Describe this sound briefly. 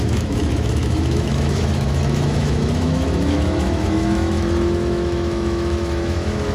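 Gas-class pickup truck engine at full throttle pulling a weight-transfer sled.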